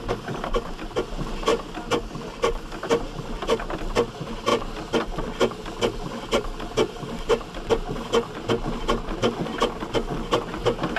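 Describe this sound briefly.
1910 Davey Paxman agricultural steam traction engine running, its exhaust beating in an even, repeated chuff.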